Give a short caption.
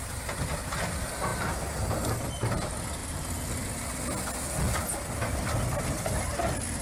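Caterpillar crawler bulldozer's diesel engine running under load as its blade shoves a huge boulder across dirt.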